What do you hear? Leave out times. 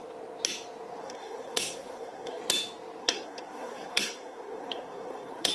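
Hammer striking a curved chisel to cut the ears into a small forged steel mouse held in a hardy tool on the anvil.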